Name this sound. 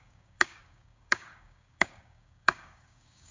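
mallet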